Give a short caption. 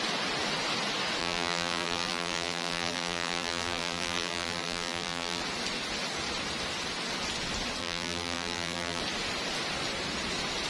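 Heavy pouring rain falling steadily on a paved street and pavement, an even, unbroken hiss of rain.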